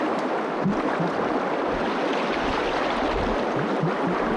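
Shallow, fast-flowing river water running over stones, a steady rush, with one brief louder sound about a second in.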